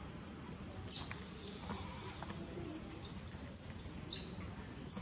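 Infant macaque's high-pitched squeals: one long squeal about a second in, then a quick string of short squeals. They are the distress cries of a baby being weaned off the nipple.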